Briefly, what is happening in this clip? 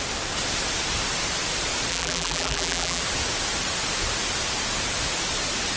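Steady static hiss, even and unchanging, strongest in the high end, with no other sound: the recording's noise floor.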